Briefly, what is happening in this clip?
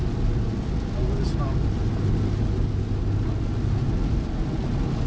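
Steady low drone of a car driving along a wet road, heard from inside the cabin.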